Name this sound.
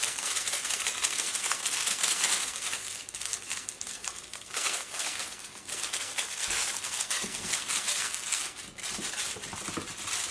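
dog toy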